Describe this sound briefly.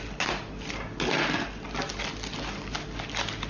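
Crinkling and crackling of a thin silver anti-static bag and plastic mailer handled by hand as small circuit boards are unwrapped.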